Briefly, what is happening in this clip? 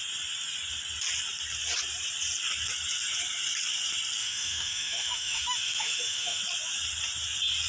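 Outdoor ambience on foot.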